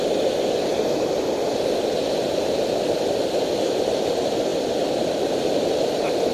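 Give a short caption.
Steady rush of river water pouring over a low-head dam spillway and churning in the pool below.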